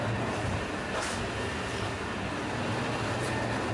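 Steady rushing background noise with a low hum in a commercial kitchen, with gas burners alight under the pans.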